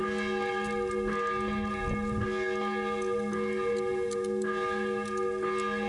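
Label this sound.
church bell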